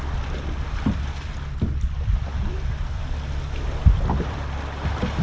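Sea water lapping against a fishing kayak's hull, with wind rumbling on the microphone and a few light knocks, the clearest about four seconds in.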